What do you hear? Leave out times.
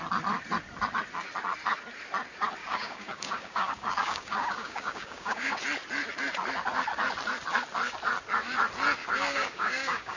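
A flock of domestic ducks quacking, many short calls overlapping in a dense, continuous chatter.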